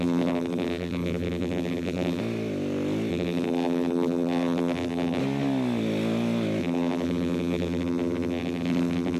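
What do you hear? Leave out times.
Enduro motorcycle engine being ridden, its revs rising and falling constantly.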